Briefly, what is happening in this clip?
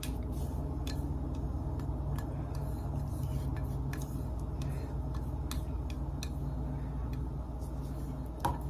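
Wire whisk clicking lightly and irregularly against a stainless steel mixing bowl as the milky maja blanca mixture is stirred.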